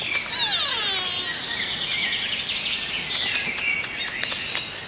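A high bird call falling in pitch about a second long, then a faint high hiss with scattered small clicks and ticks.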